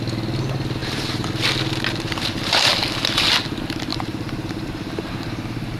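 Dry leaf litter rustling and crackling for about two seconds, starting a second in, over a faint steady low hum.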